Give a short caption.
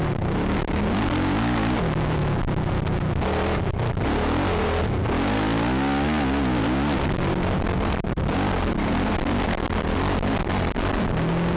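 Motocross bike engine heard from an onboard camera, loud, revving up and dropping back again and again as the rider accelerates and shifts around the dirt track.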